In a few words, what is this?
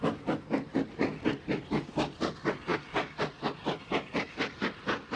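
steam train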